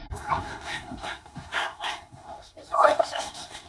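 Indistinct voices in short, broken bursts, mixed with scuffling and sharp knocks from people grappling.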